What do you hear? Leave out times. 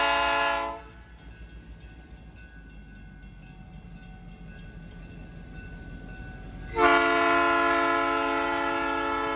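Diesel train horns at grade crossings. First a multi-note horn sounds over the heavy rumble of a passing train.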